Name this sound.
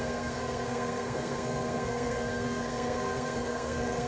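stand mixer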